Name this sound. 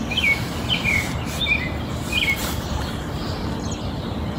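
bird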